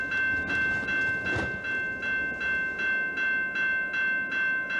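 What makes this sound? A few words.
crossing bell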